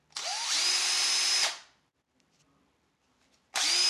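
Power drill spinning up twice in short trigger bursts. The first run whines up in pitch, holds steady for about a second and stops, and a second run starts near the end.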